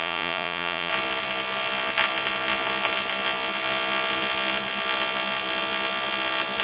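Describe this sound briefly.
AC TIG welding arc from an Eastwood TIG 200 AC/DC on aluminium, a steady buzzing hum, with the AC balance set to about 75% electrode negative.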